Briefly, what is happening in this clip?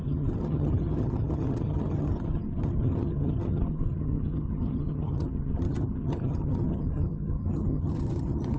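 Volkswagen Passat driving steadily, heard from inside the cabin: a constant low rumble of engine and tyre noise.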